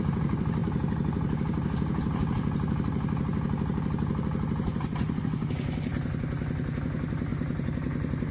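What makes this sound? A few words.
engine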